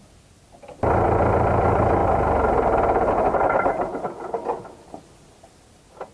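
Universal DT445 tractor's diesel engine running steadily as it pulls a disc harrow through tilled soil. It cuts in abruptly about a second in and fades away over the last few seconds, with one faint click near the end.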